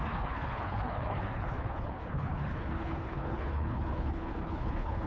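Steady low rumble of vehicle traffic, with a faint steady hum coming in about halfway through.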